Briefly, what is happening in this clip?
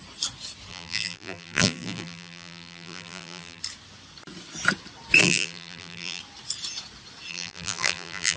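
Scattered metallic clinks and knocks from hands handling parts and fittings around a refrigerator compressor, about a dozen at irregular intervals.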